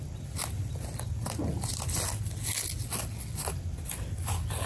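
Weeds and grass pulled by hand from garden soil: irregular short snaps and crackles as roots tear loose, the loudest a little after two and a half seconds in.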